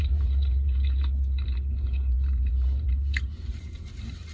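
A man chewing a mouthful of fried meat-filled pastry, with small wet mouth clicks and one sharper click. Under it runs a low steady drone inside the car that drops away about three and a half seconds in.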